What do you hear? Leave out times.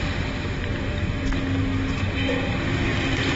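Steady low hum of a research ship's machinery heard on open deck, with seawater rushing and swirling across the deck and wind on the microphone.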